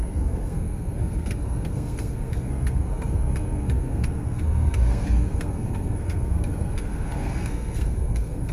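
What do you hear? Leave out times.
Car cabin road noise while driving: a low rumble of tyres and engine that eases as the car slows to a stop in traffic, with a steady light ticking running through it.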